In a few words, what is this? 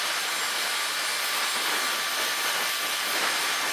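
jet engine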